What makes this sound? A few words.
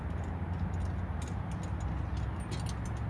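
wrench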